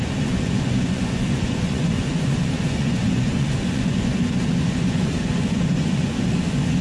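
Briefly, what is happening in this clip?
Low, steady rumble of an approaching Seoul Metro Line 2 subway train in the tunnel, growing slowly louder.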